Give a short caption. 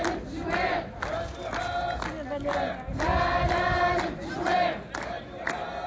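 A crowd, mostly women's voices, chanting slogans in unison in repeated, drawn-out phrases, over a sharp, regular beat.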